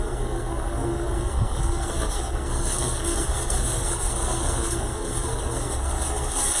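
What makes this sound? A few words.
room noise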